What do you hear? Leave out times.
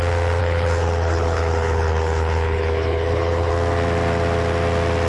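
Paramotor engine and propeller running steadily in flight.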